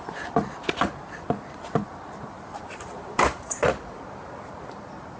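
A stunt scooter clacking on concrete as it is ridden: a few light knocks about half a second apart, then two loud knocks about half a second apart, about three seconds in.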